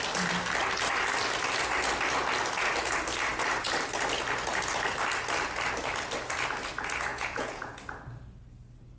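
Audience applauding: dense clapping that gradually thins out and dies away about eight seconds in.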